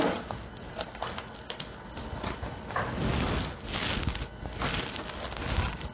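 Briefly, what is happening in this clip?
Tissue paper crinkling and rustling in irregular bursts as it is unfolded inside a gift box.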